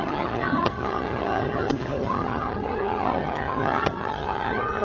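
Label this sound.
fireworks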